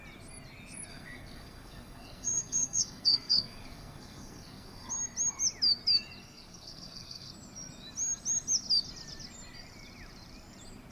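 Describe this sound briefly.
Dawn chorus.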